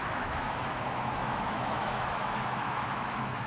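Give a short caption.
ATR 72 twin-turboprop airliner at take-off power.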